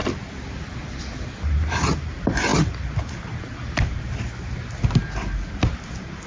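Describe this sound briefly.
Kitchen knife slicing raw beef on a wooden cutting board: soft scraping strokes of the blade through the meat, with four sharp knocks of knife or meat on the board.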